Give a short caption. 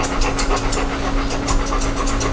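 Electric pet clipper running with a steady buzz as it trims around a large dog's paw.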